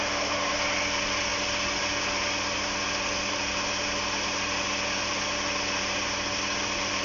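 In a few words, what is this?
water pump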